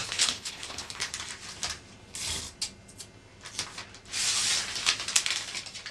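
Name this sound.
wrapping paper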